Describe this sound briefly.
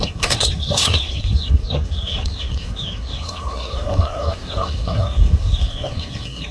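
Backyard hens clucking while they peck at a watermelon.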